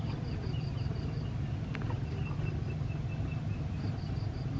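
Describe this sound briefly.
Outdoor ambience: repeated high pulsed trills at two fixed pitches come and go over a steady low hum.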